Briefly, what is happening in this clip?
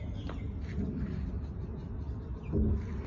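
Small birds chirping now and then over a steady low rumble.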